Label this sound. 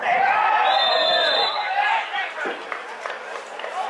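players shouting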